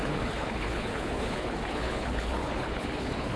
berlin main station, hall - walk, lowest to highest level
binaural recording of a movement from the lowest platforms to the top level of the station.
Berlin, Germany, 15 August 2010